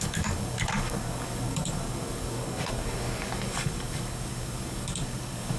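A handful of faint, irregularly spaced clicks from a computer keyboard and mouse being used, over near silence.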